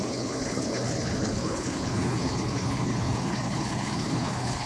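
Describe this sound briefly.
A John Deere tractor engine running steadily under load as it pulls a working round baler through windrowed hay.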